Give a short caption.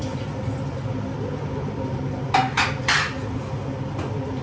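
A pan and utensils knocking and clinking: single clinks now and then.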